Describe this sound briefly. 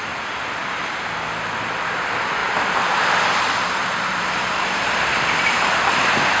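City street traffic picked up by a DSLR's built-in microphone: a steady hum of cars and tyres on the road.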